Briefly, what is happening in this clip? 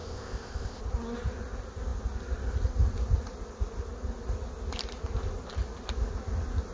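Honeybees buzzing as a steady hum around a worked hive.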